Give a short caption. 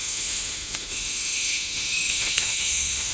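Corn husk and leaves rustling and crackling as a hand pulls at an ear of corn on the stalk and tears open the tip of its husk.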